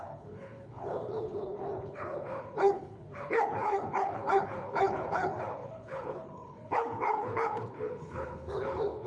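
Several dogs barking, the barks overlapping almost without pause, with a short lull about six and a half seconds in before the barking picks up again.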